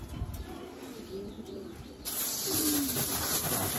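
Domestic pigeons cooing in their cages; a little past halfway a garden-hose spray nozzle opens and a steady hiss of spraying water starts suddenly and takes over.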